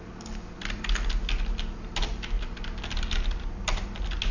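Typing on a computer keyboard: an irregular run of key clicks starting about half a second in.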